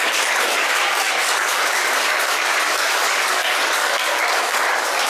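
A group of people applauding: dense, steady hand-clapping.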